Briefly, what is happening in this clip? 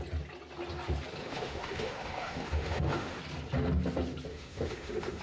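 Tap water running steadily into a stainless steel sink while a steel plate and a metal kadhai are rinsed and scrubbed by hand under the stream. A few knocks of the metal vessels against the sink.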